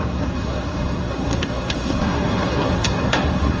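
Steady low outdoor background rumble, with a few light clicks as equipment is handled: one about one and a half seconds in and two close together around three seconds in.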